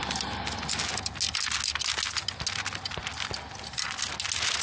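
Scattered clicks and light metallic knocks as a radiator is handled and set into place in the front of a Land Rover Series 1, knocking against the body panel. They come in two busy clusters, one a second or two in and one near the end.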